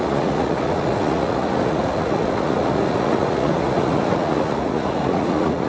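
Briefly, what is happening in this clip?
Open-carriage cave train running steadily along its track inside the cave, heard from one of its cars: an even, unbroken noise of wheels on rail.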